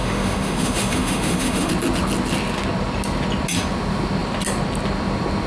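Knife sawing back and forth through a seared pork steak, a quick run of rasping strokes. Then three sharp clinks of cutlery against the plate, the loudest a little past halfway.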